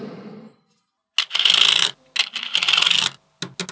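Small magnetic balls clicking and rattling against each other as hands press a slab of them into place on a magnet-ball model. A soft rubbing fades out at first, then come two dense runs of rapid clicks, each about a second long, and a few separate clicks near the end.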